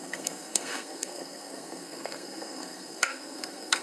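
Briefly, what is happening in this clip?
Broth simmering in an aluminium pan with a steady bubbling hiss, broken by clusters of sharp clicks and taps as a plastic rice paddle scoops rice out of a rice cooker's inner pot.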